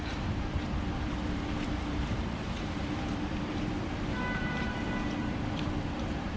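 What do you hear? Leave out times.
Wind buffeting the microphone, with rain on an open umbrella and a steady rumble of city traffic below.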